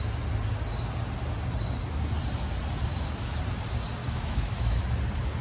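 An insect chirping: a short high-pitched chirp repeated evenly a little under twice a second, over a low rumble and a faint hiss.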